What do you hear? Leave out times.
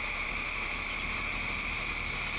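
Dirt bike engines idling steadily, heard muffled and low.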